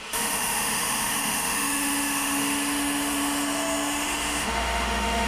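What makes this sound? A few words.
knife sharpener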